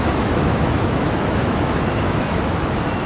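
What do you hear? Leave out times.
Rough sea surging and breaking against volcanic rocks in a narrow inlet: a steady rush of surf.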